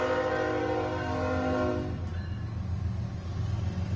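BNSF freight locomotive's air horn sounding a steady multi-note chord, cutting off about two seconds in; a low steady rumble continues underneath.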